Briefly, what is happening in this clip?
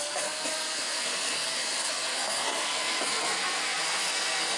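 SNCB AM 08 (Siemens Desiro ML) electric multiple unit pulling away and passing.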